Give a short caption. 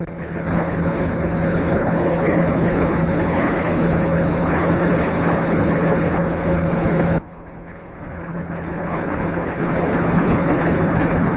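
Johnson 90 hp V4 outboard motor running steadily at cruising speed, with wind buffeting the microphone.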